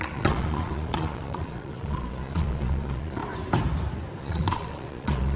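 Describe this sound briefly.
One-wall handball (wallball) rally: the small rubber ball smacking repeatedly off the front wall, the floor and the players' hands, with short sneaker squeaks on the court floor between the hits.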